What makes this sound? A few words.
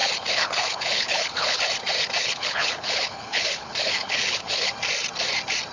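servo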